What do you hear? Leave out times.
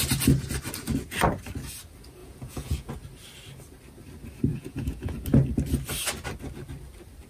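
Glue stick rubbed back and forth over paper in faint scratchy strokes, on and off, with a couple of light knocks.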